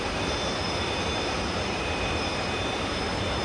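Steady rushing background noise, with a faint, even high-pitched whine from the RC rock crawler's electric motor and speed controller as it creeps over the rocks.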